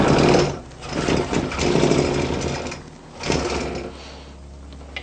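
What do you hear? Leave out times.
Monitor arm's collar being slid and wiggled down a metal mounting pole: rattling metal-on-metal scraping in several bursts.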